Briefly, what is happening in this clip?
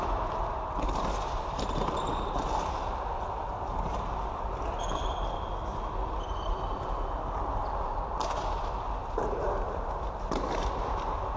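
Floorball play on an indoor court.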